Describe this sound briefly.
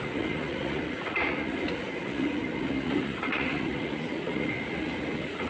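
Large lathe running, turning the welded front head of a Daemo rock breaker.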